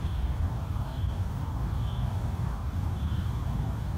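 A bird repeating a short, high, down-slurred note about once a second, over a low steady rumble.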